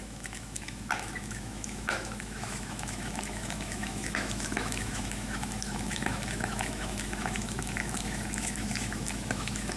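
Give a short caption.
A Maltese dog chewing a dried pig-ear slice: irregular gnawing clicks and crunches.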